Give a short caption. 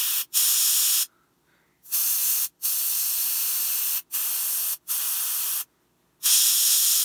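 Airbrush spraying black paint in short bursts: a steady hiss that stops and starts again about a dozen times as the trigger is pressed and released for short freehand strokes.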